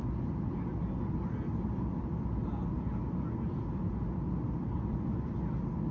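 Steady in-flight cabin noise of a Boeing 737-8 Max on approach: a low, even rumble of engine and airflow noise, heard inside the cabin, with a faint steady high tone above it.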